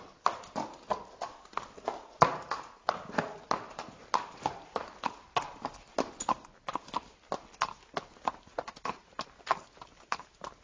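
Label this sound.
horse hooves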